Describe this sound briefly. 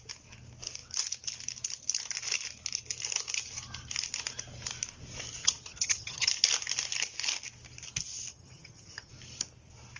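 Yu-Gi-Oh trading cards being slid and flipped through by hand: an irregular run of short papery rasps and flicks as card slides over card.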